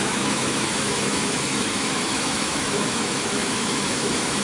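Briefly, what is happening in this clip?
150 W CO2 laser cutting machine running as it cuts 5 mm plywood: a steady mechanical hiss and hum that holds level throughout.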